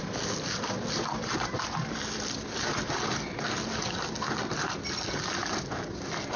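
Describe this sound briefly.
Gloved hands kneading minced meat with chopped parsley in a bowl: irregular wet squishing of the meat mixture and crinkling of the disposable gloves.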